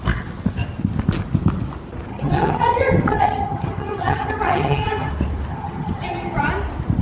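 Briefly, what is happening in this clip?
A horse cantering on arena sand.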